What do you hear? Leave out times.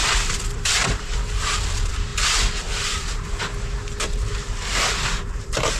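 Shovels scraping through wet cement mortar and scooping it into a metal wheelbarrow: repeated, irregular rasping strokes with occasional knocks.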